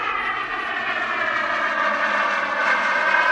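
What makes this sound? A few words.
model jet turbine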